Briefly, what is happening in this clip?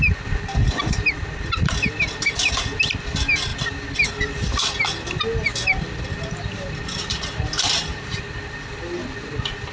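Chickens clucking, with many short high chirps from the caged birds. Scattered clicks and knocks come from a wire cage and a plastic feed dish being handled.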